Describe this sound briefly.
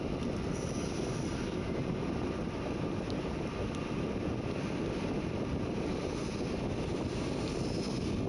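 Z 20900 double-deck electric train running at speed, heard from inside the carriage: a steady loud rumble of wheels and running gear.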